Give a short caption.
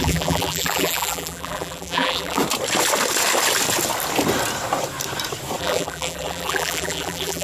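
Water sloshing and splashing beside a small boat as a hooked largemouth bass is reeled in and brought to the surface, mixed with knocks and rustling from handling the rod, reel and boat.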